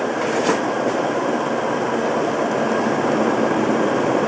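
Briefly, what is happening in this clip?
1999 Casablanca Veranda ceiling fan running: a steady whirring rumble from the motor and blades, its bearings in poor shape.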